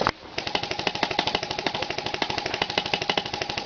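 Airsoft electric rifle firing on full auto: a fast rattle of about fifteen shots a second over a steady whine, in long bursts with a short break just after the start.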